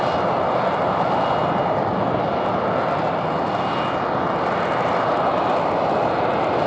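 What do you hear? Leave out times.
An F-35B Lightning hovering, its jet engine and lift fan giving a steady, loud roar with a faint high whine that comes and goes above it.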